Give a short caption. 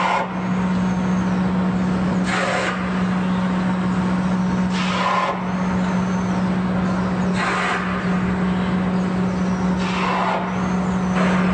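Egg tray pulp moulding machine running.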